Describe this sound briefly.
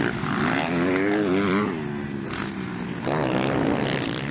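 Motocross dirt bike engines racing past, revving up and down over and over as riders accelerate out of corners and change gear, with several bikes heard in turn.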